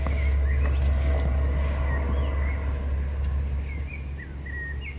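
Small birds singing, with short, quick, repeated high chirps and a few short whistled notes. Under them runs a steady low rumble, with a couple of faint clicks in the first second and a half.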